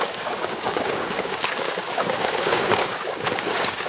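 Large fish thrashing and splashing in a seine net drawn into shallow pond water: a continuous churning of many splashes.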